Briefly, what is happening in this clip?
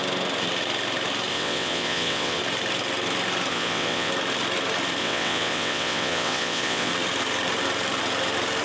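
AL-KO PowerLine 5300 BRV petrol lawn mower's engine running steadily while cutting tall grass.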